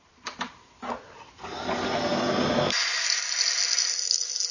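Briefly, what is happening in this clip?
Keurig single-serve coffee maker brewing a K-cup.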